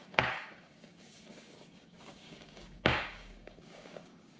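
Black faux-leather (vegan leather) hip pack being handled and turned right side out through its zipper opening: two sharp rustles of the material, about half a second in and about three seconds in, with faint crinkling between.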